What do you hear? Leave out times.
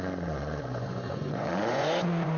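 Exhaust of a 1988 Toyota Celica All-Trac's turbocharged 2.0-litre four-cylinder, heard at the tailpipe, idling steadily.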